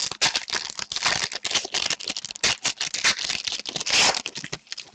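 Foil wrapper of a trading-card pack being torn open and crinkled by hand, a dense, close run of crackling that stops just before the end.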